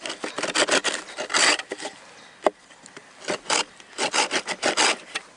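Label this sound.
hand saw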